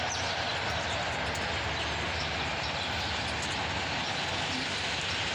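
Steady outdoor background rumble and hiss with no distinct source, with a few faint high chirps.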